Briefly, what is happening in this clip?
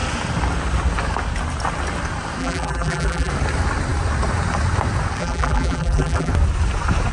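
Wind buffeting the microphone over the steady low rumble of a vehicle driving on a gravel road, with scattered small clicks and ticks.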